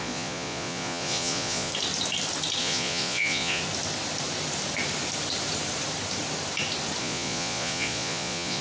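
Puri dough frying in hot oil in a pan: a steady sizzle with sharp crackles and pops that start about a second in, come thickest over the next couple of seconds with one loud pop, then thin out.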